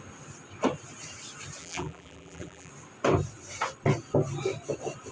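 Wooden rolling pin rolling out puri dough on a steel plate: soft rubbing with a few light knocks and taps, a small cluster past the middle and the loudest knock at the very end.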